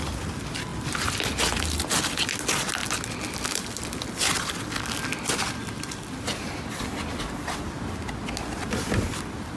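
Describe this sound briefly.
Thick green slime being stretched and squeezed by hand: soft tearing and crackling with irregular small clicks and pops.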